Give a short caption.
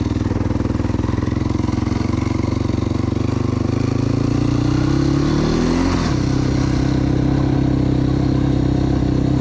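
Yamaha YFZ450's single-cylinder four-stroke engine running hard under throttle while riding.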